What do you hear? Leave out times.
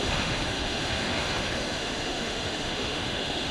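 Steady rush of river water pouring over a small waterfall and rock ledges.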